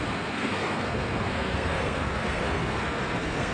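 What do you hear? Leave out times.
Wind buffeting the microphone over a steady rush and splash of water along the hulls of a WindRider 17 trimaran surfing through choppy water.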